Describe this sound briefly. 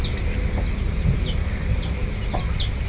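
Birds cheeping in the background.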